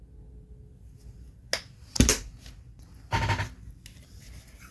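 Sharp plastic clicks and a knock as a paint dropper bottle and a small plastic cup are handled on the work table, followed by light, quick scraping ticks of a stick stirring dark paint wash in the plastic cup.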